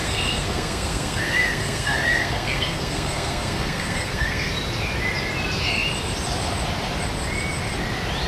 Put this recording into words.
A hidden place, An island in the river, the city is all around, still, the river is listening, to what is thrown into it, to people long ago, and far away, to the one, who came, to listen alongside, even, to you